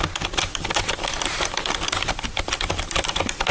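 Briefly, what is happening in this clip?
Fast, irregular clicking like typing on a computer keyboard, made as an ASMR trigger.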